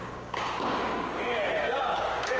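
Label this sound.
handball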